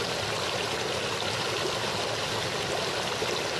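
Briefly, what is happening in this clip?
Partly frozen brook babbling over rocks between ice and snow: a steady rush of flowing water.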